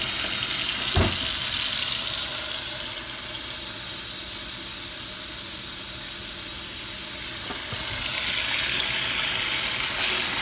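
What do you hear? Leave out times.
Kitchen tap running into a sink that is filling with soapy dishwater, a steady hiss.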